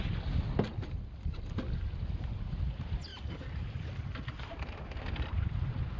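Wind buffeting the microphone with a heavy gusting rumble, and waves slapping and sloshing against the hull of a Drascombe Lugger lying hove-to. Scattered sharp knocks from gear aboard and a short rising squeak about halfway through.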